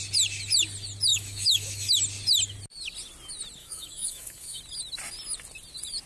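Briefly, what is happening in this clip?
A group of young chicks peeping without pause.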